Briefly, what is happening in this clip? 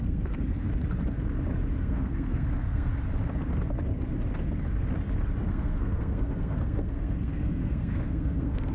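Heavy wind buffeting on a bike-mounted action camera's microphone as the road bike races at speed, a loud steady rumble.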